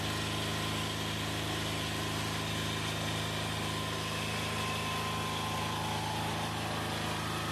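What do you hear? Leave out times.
186FA single-cylinder air-cooled diesel engine running steadily on filtered waste vegetable oil.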